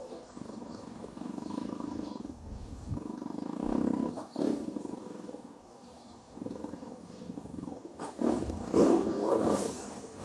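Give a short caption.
Tiger growling and roaring in a string of rough calls.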